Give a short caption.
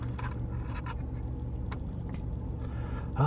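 Eating sounds: a plastic fork scraping through a paper boat of cheese fries, with small clicks of chewing, over a steady low hum from the car.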